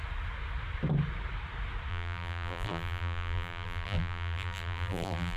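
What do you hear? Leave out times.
Cardboard trading-card box being handled with gloved hands: the box lifted.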